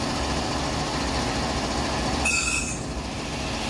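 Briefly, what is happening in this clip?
Pneumatic aluminium-cutting saw running steadily.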